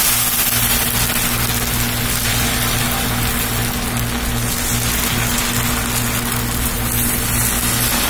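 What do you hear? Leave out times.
Thin wheat-flour (atta) dosa batter sizzling as it is poured onto a hot dosa pan and spread out with a spoon.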